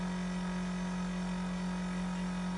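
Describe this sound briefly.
CNC wood lathe running: the headstock spins a wooden blank while the turning cutter and the router spindle carve it, a steady machine hum under the noise of the cutting wood.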